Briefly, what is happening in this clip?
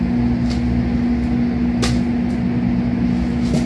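A steady low machine hum with a constant pitch.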